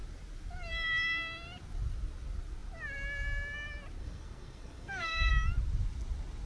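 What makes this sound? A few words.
cat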